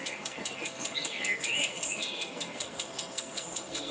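Small wig-wag oscillating engine running steadily, its exhaust giving a rapid, even rhythm of short hissing puffs as it drives a miniature lathe by belt. Birds chirp in the background.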